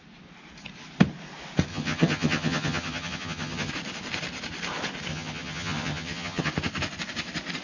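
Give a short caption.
A few sharp knocks.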